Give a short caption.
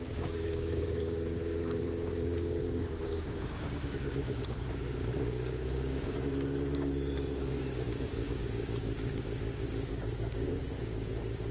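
Motorcycle engine running under way, its pitch rising and falling in steps with throttle and gear changes, over a steady rush of wind and road noise.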